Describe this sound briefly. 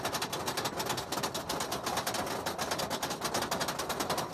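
Roller coaster train climbing the chain lift hill: the lift chain and anti-rollback ratchet clatter in a loud, rapid, steady run of clicks.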